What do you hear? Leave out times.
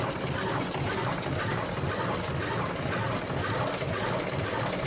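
Electric cigarette-tube filling machine running, its cam-driven mechanism clattering in a fast, even rhythm as the drum feeds empty tubes and fills them with tobacco.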